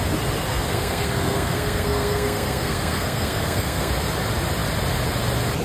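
Steady rushing roar of the flood-swollen Beas River pouring over boulders, full and low.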